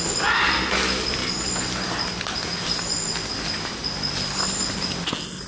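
Forest ambience of insects: a steady high-pitched drone with a higher chirp repeating about every second and a half. About half a second in there is a brief louder noise, and a few faint clicks are scattered through.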